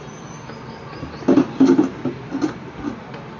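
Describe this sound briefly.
Aluminium pressure cooker being handled and set down on a gas stove's burner grate. There are a few light clicks early on.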